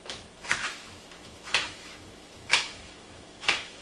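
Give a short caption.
Kitchen knife cutting bell pepper on a plastic cutting board.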